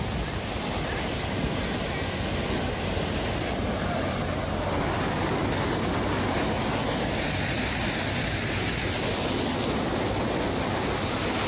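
Water gushing from the open riser of a fire hydrant sheared off by a semi truck: a steady, heavy rush of spray falling onto flooded pavement, growing louder about four and a half seconds in.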